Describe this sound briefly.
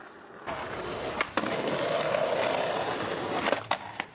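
Skateboard wheels rolling on concrete, broken by sharp clacks of the board popping, hitting and landing. The sound comes in several short stretches with abrupt cuts between them.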